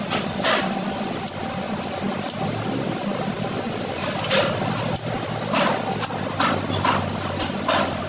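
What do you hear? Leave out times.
Kitchen scissors snipping through giant freshwater prawn shells and clicking against a stainless steel sink, many sharp irregular clicks over a steady background hum.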